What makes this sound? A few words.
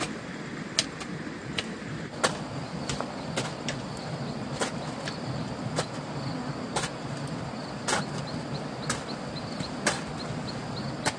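knocks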